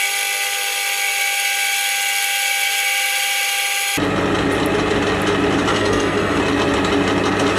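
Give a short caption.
Metal lathe running as it free-hobs the teeth of an acetal worm gear, the hob in the chuck driving the plastic blank round: a steady machine whine.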